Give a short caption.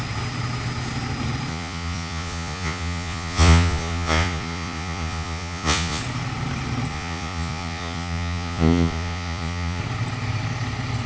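Garbage truck engine idling steadily.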